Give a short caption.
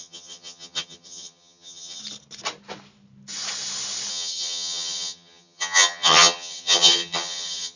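Steel tools and parts handled and clanking on a steel welding table, with scattered clicks.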